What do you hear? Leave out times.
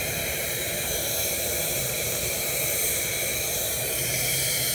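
Hat steamer blowing a steady jet of steam into a felt hat to soften it for reblocking.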